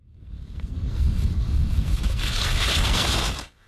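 Wind buffeting the microphone outdoors: a low rumble under a hiss. It fades in at the start, grows brighter about three seconds in, and cuts off suddenly just before the end.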